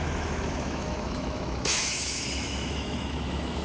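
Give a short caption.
Diesel engines of fire trucks idling, a steady drone.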